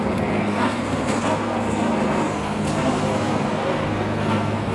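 City street traffic noise with a steady low engine hum.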